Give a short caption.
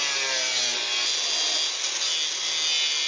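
Corded angle grinder cutting through steel sheet, its pitch sagging and recovering several times as the disc is pressed into the metal under load.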